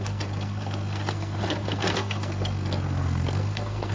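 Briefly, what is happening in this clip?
Takeuchi TB135 mini excavator's diesel engine running steadily under working load, with repeated sharp knocks and snaps of wood as its bucket and thumb grab and break up brush and stumps.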